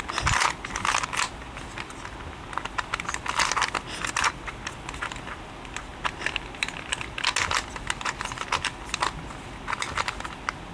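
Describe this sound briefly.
Plastic clicking and clacking of a Ghost Cube, a shape-shifting 3x3 twisty puzzle, as its layers are turned by hand.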